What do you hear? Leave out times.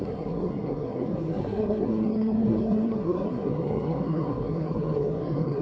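Tour coach engine and road noise heard from inside the moving coach, the engine note shifting in pitch a few times as it drives.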